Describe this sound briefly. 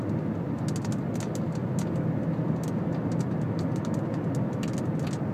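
Steady road and engine noise inside a moving car's cabin.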